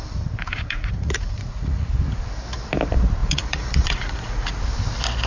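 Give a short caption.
Scraping and handling noise with scattered sharp clicks, from reaching into a tight space in the boat to fish out a dropped light bulb, over a steady low rumble.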